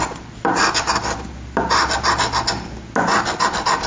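A metal scratcher coin scraping the coating off a scratch-off lottery ticket, in three bursts of quick rasping strokes, each starting sharply.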